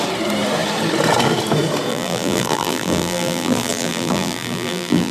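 Remote-controlled scale model tractor with a rotary tiller attachment working soil: a steady small-motor whir with a few sharp clicks.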